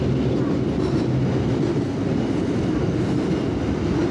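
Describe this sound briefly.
Freight train of container flat wagons rolling past along the track: a steady rumble with wheels clattering over the rail joints and brief high wheel squeals.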